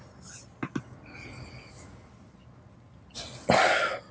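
A man's single short, breathy cough-like exhalation about three and a half seconds in, after a soft click and a faint hiss.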